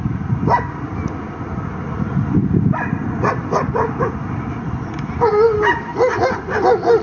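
A dog barking and yelping in short, high calls, a few at first and then a quick run of them over the last couple of seconds. A steady low jet rumble from a twin-engine airliner climbing away runs underneath.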